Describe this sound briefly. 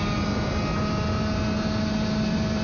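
Racing kart engine at full pace, heard from the kart.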